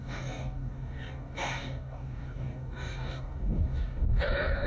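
A man breathing heavily close to the microphone, a breath about every second and a half. Under it there is a steady low rumble, with heavier low thumps and a louder breath near the end.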